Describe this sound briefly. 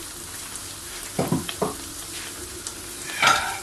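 Filled pastries deep-frying in hot oil in a frying pan.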